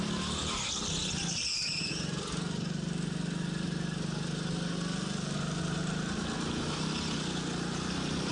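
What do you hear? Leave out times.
Go-kart's small engine running hard just behind the driver, its pitch rising and falling over and over as the kart accelerates out of corners and lifts off into them.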